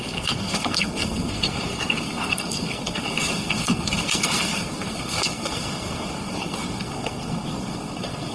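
A plastic fork clicking and scraping against a plastic takeout bowl, a handful of short sharp clicks spread out over several seconds, against a low steady rumble inside a parked car.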